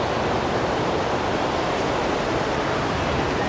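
Rocky mountain stream rushing over boulders: a loud, steady wash of white water.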